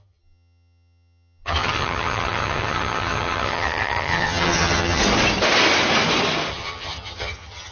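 An engine running, cutting in suddenly out of silence about two seconds in, growing louder toward the middle and then fading away near the end.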